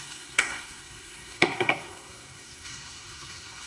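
Chopped onions sizzling steadily in hot ghee in a steel kadai. Two sharp knocks come about half a second and one and a half seconds in; the second is louder and rings briefly.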